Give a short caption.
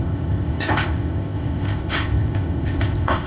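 Kitchenware clinking and knocking during food preparation.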